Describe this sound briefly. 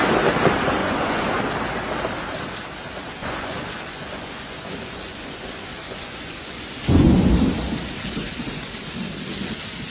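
Thunderstorm: steady rain with thunder.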